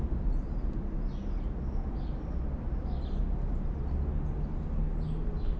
Perugia, Italia - bamboo wood
a small bamboo wood, wind, leaves, birds, traffic
Perugia, Italy, May 2014